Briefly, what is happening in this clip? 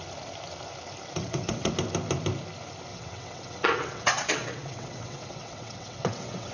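Minced meat sizzling in a pan as yogurt is stirred in with a spatula, the spatula scraping and knocking against the pan now and then.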